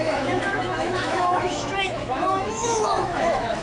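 Indistinct chatter of several people talking over one another, with a steady low hum underneath.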